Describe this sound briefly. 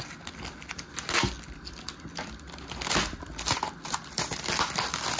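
Plastic bento packaging being handled and opened: crinkling and tearing of plastic film with scattered sharp clicks.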